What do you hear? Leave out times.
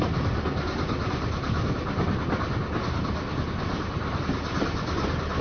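Railway carriage running along the track, its wheels rumbling and clattering steadily over the rails.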